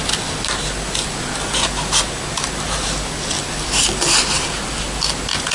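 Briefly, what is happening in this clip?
Scissors snipping through cardstock by hand, fussy cutting around a small stamped shape: quiet, irregular snips with pauses between runs of cuts.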